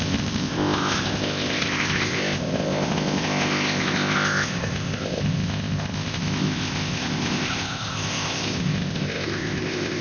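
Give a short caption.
Several ATV engines racing together, their revs rising and falling and overlapping as the quads accelerate and back off around the track.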